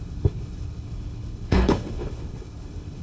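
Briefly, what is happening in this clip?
Soccer ball kicked with a thump.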